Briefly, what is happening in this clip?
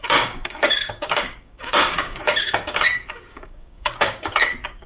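Metallic squeaks and clacks from hand-cranking a GY6-type scooter engine with a hand tool, spark plug removed.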